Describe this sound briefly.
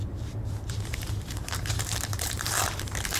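Foil trading-card pack wrapper crinkling and tearing as it is opened by hand.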